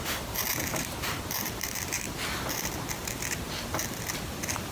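Scissors making a quick series of small, faint snips through stiff craft felt, trimming pieces down.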